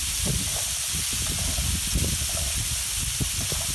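Diced chicken and onions sizzling in olive oil on a Camp Chef flattop griddle on low heat, a steady frying hiss, with a few soft taps as onion pieces are dropped onto the plate.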